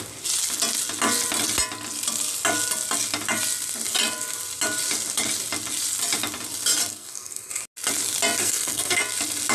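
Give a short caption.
Perforated stainless-steel skimmer scraping and clinking against a stainless-steel kadai as shredded cabbage is stir-fried in hot oil.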